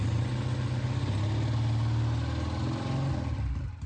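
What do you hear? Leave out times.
A 1966 Triumph motorcycle's parallel-twin engine, just started on freshly cleaned plugs, idling with an even, rapid beat.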